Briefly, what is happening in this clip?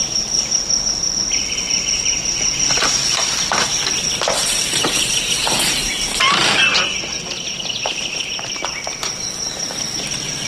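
Steady high-pitched cricket chirring with other insect trills coming and going, over a faint background, broken by scattered light clicks and knocks.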